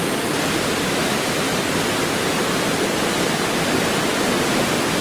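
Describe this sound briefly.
Sea water rushing past a moving cruise ship's hull: a steady, even hiss with no separate wave breaks, growing slightly louder.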